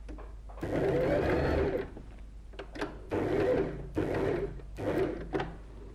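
Domestic sewing machine stitching a zigzag seam in stop-start runs: one run of about a second, then four shorter bursts.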